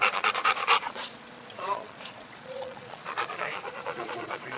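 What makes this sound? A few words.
dog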